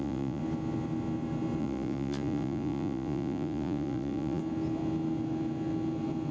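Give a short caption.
Cabin noise inside a Boeing 737-800 climbing out after takeoff, heard from a window seat over the wing.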